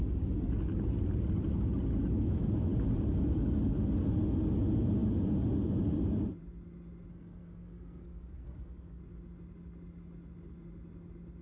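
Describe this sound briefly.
Loud steady roar of a Boeing 737-800's CFM56-7B jet engines and rushing air, heard from inside the cabin over the wing, growing slightly louder.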